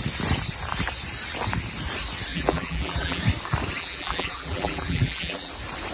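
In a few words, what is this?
footsteps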